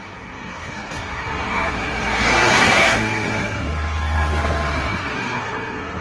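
Road traffic going past: a vehicle's noise swells to a peak about two seconds in and fades, with a thin high whine over it. A low engine rumble follows about four seconds in.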